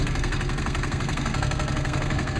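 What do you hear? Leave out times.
Farm tractor engine running close by, a steady run of rapid, even engine beats.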